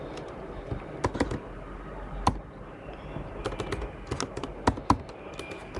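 Typing on a computer keyboard: a few separate key clicks, then a quicker run of keystrokes from about three and a half seconds in.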